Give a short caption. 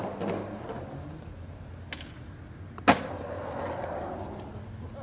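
Skateboard wheels rolling on concrete with a steady rumble, broken by a few sharp board clacks.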